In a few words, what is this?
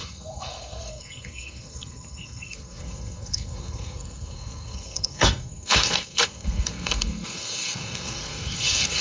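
grilling meat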